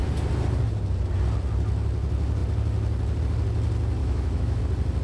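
Semi truck's diesel engine running steadily at highway cruising speed, heard from inside the cab as a loud, even low drone with road noise.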